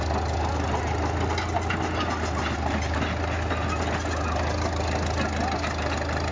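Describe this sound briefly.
Small Caterpillar crawler dozer's engine running steadily as it drives, with the steel tracks clattering.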